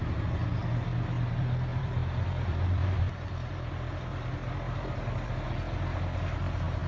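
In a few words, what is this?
truck engine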